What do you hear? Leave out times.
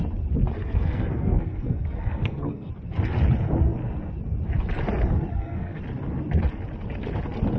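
Mountain bike rolling fast down a dirt trail: wind rushing over the camera microphone and tyres on dirt, with sharp knocks and rattles from the bike over bumps.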